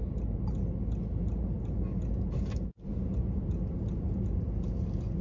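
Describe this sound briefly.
Steady low hum inside a parked car's cabin.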